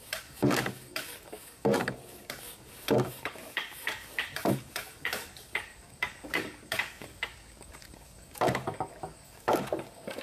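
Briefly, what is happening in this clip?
Woodworking tools striking timber.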